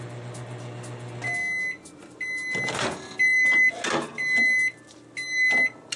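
Microwave oven running with a steady hum that stops about a second in at the end of its timed cycle. It then beeps five times, about once a second. A few sharp clicks and knocks come among the beeps, the loudest sounds here.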